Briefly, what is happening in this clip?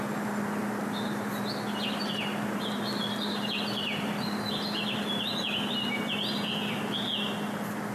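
Songbirds singing in the trees in quick runs of short, high chirps that come in two busy spells, over a steady low hum.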